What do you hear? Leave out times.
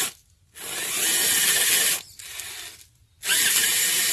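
Electric RC rock crawler driven in short throttle bursts, its motor and gears whirring while the tyres crunch over dry leaves, grass and sticks.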